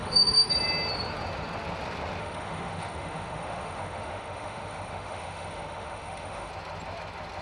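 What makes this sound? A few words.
rail vehicle engine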